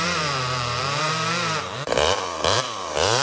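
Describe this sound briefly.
Vintage Homelite two-stroke chainsaw running.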